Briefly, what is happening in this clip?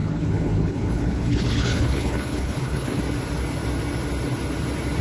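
Colchester Tornado T10M CNC lathe running with a steady hum and rumble.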